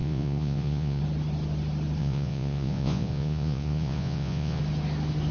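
Steady low hum of a ship's machinery, several fixed low tones held throughout, with a faint click about two and a half seconds in.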